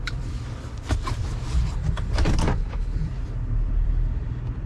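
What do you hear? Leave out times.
A truck's engine idling steadily.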